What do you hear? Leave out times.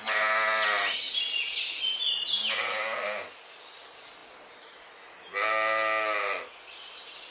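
Sheep bleating over and over.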